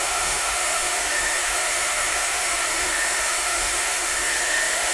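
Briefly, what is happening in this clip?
Handheld heat gun (heat wand) running steadily, blowing air across wet acrylic paint: an even rush of air over a constant motor hum.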